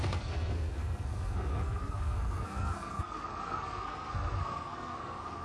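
A sudden loud boom, then a low rumble that wavers and dies away over about three seconds, with a steady high tone held underneath.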